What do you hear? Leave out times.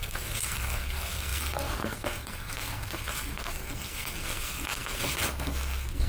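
Plastic packaging crinkling and rustling as a parcel is unwrapped by hand: a plastic mailer bag and a bubble-wrap bag being pulled open and off, with a few sharp crackles.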